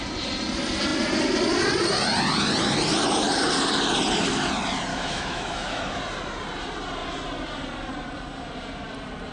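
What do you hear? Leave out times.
Electric ducted fan of an RC BAE Hawk model jet (a Dyn-E-Max fan unit) in flight, making a pass.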